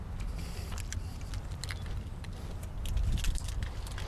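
Keys jangling and footsteps on asphalt, with scattered light clicks over a low rumble; the clicks and rumble grow a little louder near the end as the pickup's door is opened.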